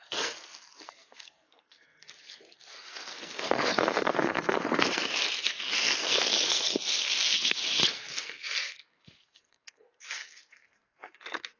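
A plastic bag crinkling and rustling for several seconds as kitchen scraps are handled over a plastic compost bin, then a few light knocks near the end.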